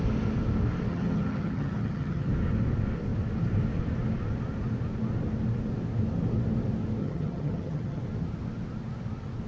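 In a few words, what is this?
thunder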